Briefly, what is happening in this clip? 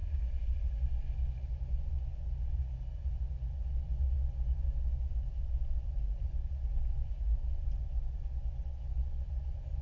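Off-road 4x4 driving slowly along a rough dirt trail.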